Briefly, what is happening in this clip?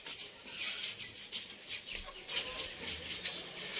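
Chickens flapping their wings and clucking, with a dense patter of rustling clicks.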